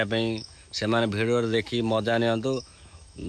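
A man talking in short phrases with brief pauses, over a faint steady high-pitched tone.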